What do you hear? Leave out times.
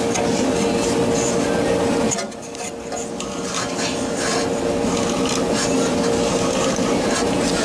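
Fiber optic illuminator humming steadily while its intensity knob is turned by hand, with light rubbing and small clicks from the knob.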